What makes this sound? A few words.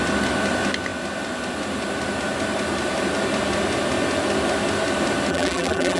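diesel heater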